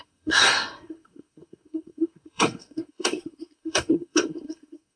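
A pen tapping and clicking against a writing board as words are written: a soft rustle about half a second in, then a run of short, sharp, irregularly spaced clicks.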